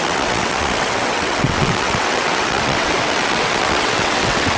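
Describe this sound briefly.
Small waves washing in over flat sand at the sea's edge, a steady surf hiss.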